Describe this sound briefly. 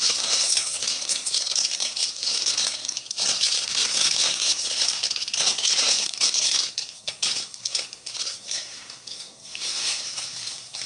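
Water at a boil in a cooking pan around two blocks of instant Maggi noodles.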